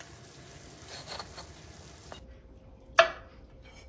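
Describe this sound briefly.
Chicken piccata sizzling in a frying pan: a steady hiss over a low hum.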